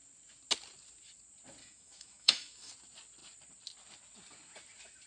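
Sharp knocks about every second and a half, four in all, the loudest in the middle: oil palm fruit bunches being speared on a spiked pole and tossed up into a truck's metal bed, one bunch at a time.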